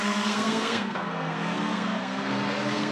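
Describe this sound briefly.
Renault 5 GT Turbo race car's tuned 1.4-litre turbocharged four-cylinder engine driven hard, its revs rising and falling over and over. The first part is heard from trackside as the car comes through.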